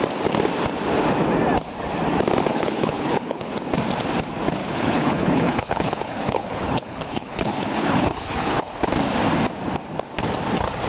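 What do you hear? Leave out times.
Aerial fireworks bursting in a near-continuous, rapid barrage of bangs.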